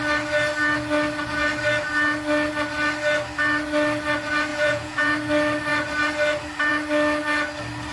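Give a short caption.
Discovery GR0606 CNC router's 800 W spindle at 18,000 rpm, driving a 6 mm downcut bit through MDF in a pocketing cut: a steady spindle tone under a rough cutting noise that rises and falls rapidly.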